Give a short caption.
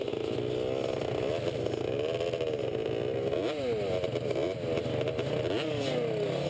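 Sport quad (ATV) engine ridden hard across sand, revving up and dropping back again and again.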